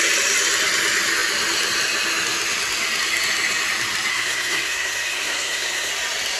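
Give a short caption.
An N-gauge model train passing.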